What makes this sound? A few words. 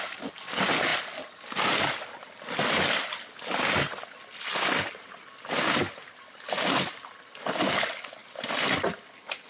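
water splashing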